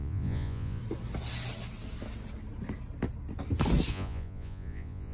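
Handling of seat cushions and an under-seat storage compartment, with a few light clicks and a louder knock just under four seconds in.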